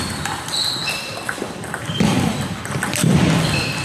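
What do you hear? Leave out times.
Table tennis ball clicking sharply off bats and table, with short squeaks and a few dull thumps.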